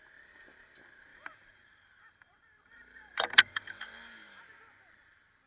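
Honda CRF250L's single-cylinder four-stroke engine running at low revs, with a cluster of sharp knocks and clatter about three seconds in, followed by a brief rev up and down.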